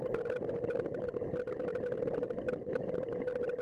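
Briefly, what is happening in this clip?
Scuba regulator breathing heard underwater.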